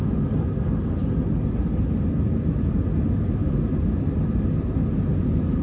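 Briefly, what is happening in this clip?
Airbus A320's jet engines at takeoff thrust: a loud, steady rumble with a few faint steady tones above it.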